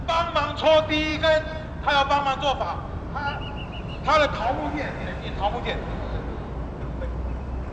Zhongzheng District, Taipei - labor protests
labor protests, Sony PCM D50 + Soundman OKM II